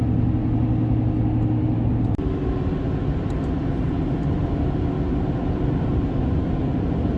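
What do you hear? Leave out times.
Pickup truck driving at highway speed, heard from inside the cab: a steady engine hum over tyre and road noise.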